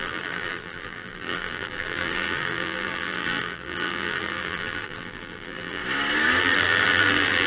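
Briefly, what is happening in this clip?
Apache quad bike's engine running as it is ridden.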